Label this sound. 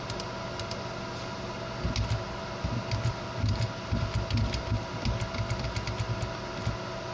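computer keyboard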